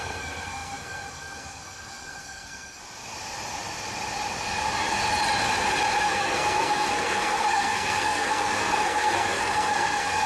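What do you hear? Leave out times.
Electric commuter trains passing at speed, one after another: a rush of wheels on rail with a steady high-pitched motor whine. The sound swells, fades.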